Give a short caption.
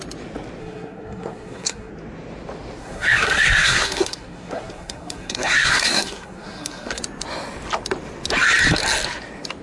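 Penn spinning reel working a hooked fish.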